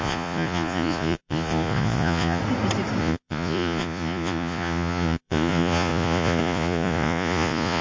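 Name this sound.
car engine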